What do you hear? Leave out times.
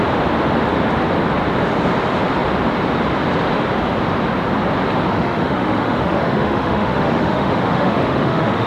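Steady rushing running noise of a Seoul Subway Line 4 electric commuter train, even throughout, with no horn or separate knocks.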